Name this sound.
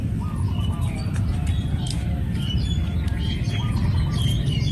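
bird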